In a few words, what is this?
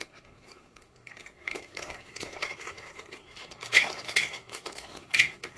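balloon beads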